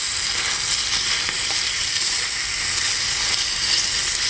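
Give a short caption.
Diced bacon sizzling steadily as it fries in a small pan over a wood fire.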